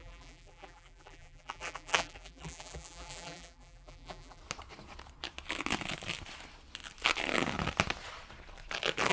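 Packing wrap being cut and pulled off a wrapped kit part: irregular crinkling and tearing, busier and louder in the second half.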